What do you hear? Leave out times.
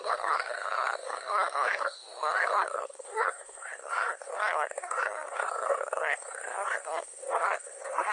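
A chorus of frogs croaking in a wetland, many short calls overlapping densely and without pause.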